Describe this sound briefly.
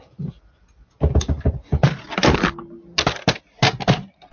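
A plastic paper trimmer being handled.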